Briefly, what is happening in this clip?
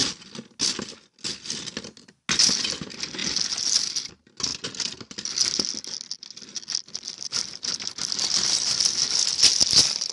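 Handling noise: the recording device being rubbed and jostled against its microphone, a loud scraping rustle in bursts.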